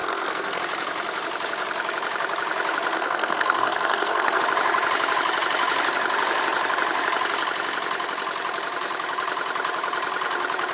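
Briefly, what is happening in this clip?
Small portable concrete mixer running, its single-cylinder engine chugging steadily as it turns the drum.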